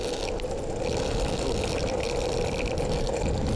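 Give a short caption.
Longboard wheels rolling fast over asphalt, a steady rumble with a constant hum.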